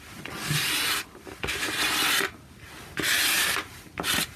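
Four rasping scraping strokes, each under a second, across a sheet of paper coated in shaving cream and acrylic paint during shaving-cream marbling, with a light click at the end of two of the strokes.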